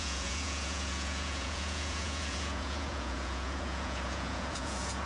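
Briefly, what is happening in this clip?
Circular sawmill running: a steady low drone from the head saw and its drive.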